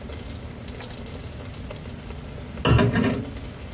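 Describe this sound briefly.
Spoon knocking and scraping against metal pans while serving chicken curry and fried rice onto a plate.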